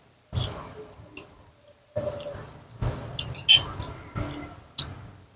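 Eating sounds: a metal spoon clicking against a ceramic bowl a few times, the sharpest click about three and a half seconds in, between softer chewing and mouth noises.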